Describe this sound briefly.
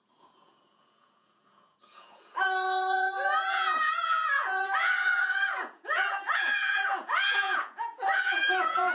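Acted screaming from a man and a woman at studio microphones, performed as a character waking from a nightmare.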